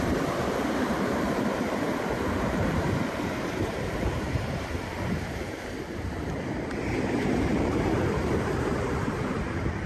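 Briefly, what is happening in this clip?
Sea waves breaking and washing up a sandy beach, a steady surf that swells and eases, with wind rumbling on the microphone.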